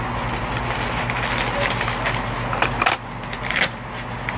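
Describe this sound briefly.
Plastic parcel packaging being handled and unwrapped: a soft plastic mailer and foam packing wrap rustling.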